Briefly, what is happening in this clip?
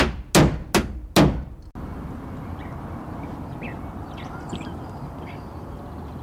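Hammer driving nails into plywood siding.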